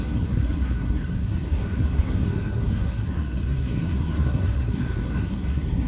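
Union Pacific grain train's covered hopper cars rolling past, a steady loud rumble of steel wheels on rail.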